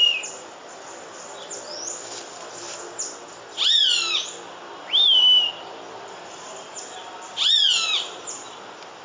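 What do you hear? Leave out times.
Hawk calling.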